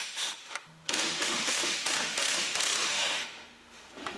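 Cordless power driver running in two bursts, the second about two seconds long, as fasteners are backed out to remove a car's front fender.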